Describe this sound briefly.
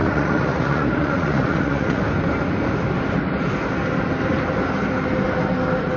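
Steady engine and road noise heard from inside a moving vehicle, with a faint hum running under it.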